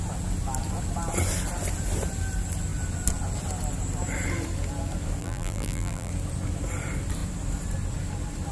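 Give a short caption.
Steady low outdoor rumble with a faint high steady tone, broken by a few short clicks and knocks.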